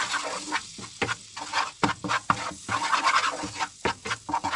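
A spatula stirring and scraping flour into hot melted butter in a non-stick frying pan, in quick irregular strokes over a light sizzle: a roux being cooked for béchamel.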